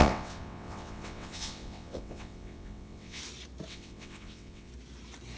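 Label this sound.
refrigerator door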